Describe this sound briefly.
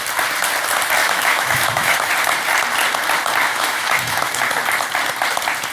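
Audience applauding.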